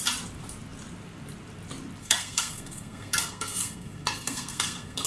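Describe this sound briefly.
Metal utensil scraping and clinking against a stainless steel pot while rice noodles are stirred in with chicken and vegetables.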